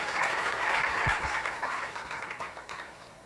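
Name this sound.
applause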